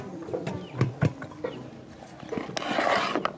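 A metal bowl knocks against an aluminium basin as cooked rice is scooped and tipped in. There are a couple of sharp clinks, then a short rush of rice sliding out of the bowl about two and a half seconds in.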